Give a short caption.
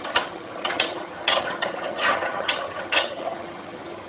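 Light metallic clicks and taps of small tooling handled by hand at a milling machine's spindle and vise, a pointed centre being fitted in place of the edge finder.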